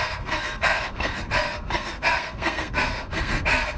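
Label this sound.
runner breathing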